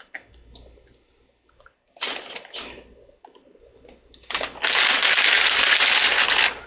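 Crinkling, crackling handling noise: a few light clicks, a short burst about one and a half seconds in, then a louder crinkling burst of about two seconds near the end.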